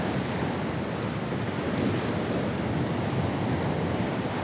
Storm. The howling wind.
Штормит, вой ветра.
June 2015